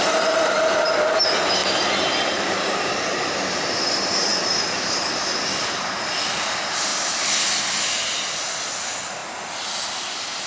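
MARC commuter train's bilevel passenger coaches rolling past on the rails, with a brief wheel squeal about half a second in. The rumble fades steadily as the last cars clear and the train moves away.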